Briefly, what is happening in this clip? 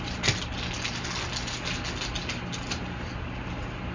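Trading cards and clear plastic wrapping being handled: rustling and light clicks.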